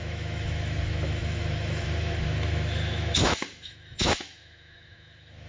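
Compressed air blown into the pressure feed port of a forklift transmission's clutch drum to test that the clutch pack engages: a steady rushing noise, then two short, sharp blasts of air about a second apart.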